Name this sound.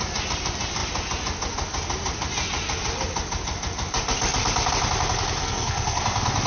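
diesel engine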